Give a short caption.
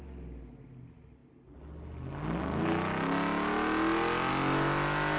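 Ford F-150's 5.0L Coyote V8 through a Corsa Xtreme straight-through cat-back exhaust, heard from outside at the tailpipe under hard acceleration.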